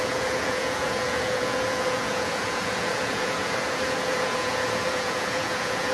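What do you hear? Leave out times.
WashBot Transformer 3XM in-bay automatic car wash machine running overhead: a steady rushing noise with a steady mid-pitched hum.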